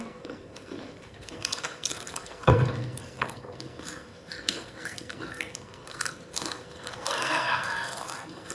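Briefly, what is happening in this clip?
People crunching and chewing Doritos Flamin' Hot tortilla chips.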